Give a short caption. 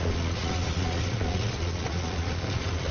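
Diced red onion and tomato sizzling in hot oil in a nonstick frying pan as they are stirred with a wooden spatula: a steady hiss.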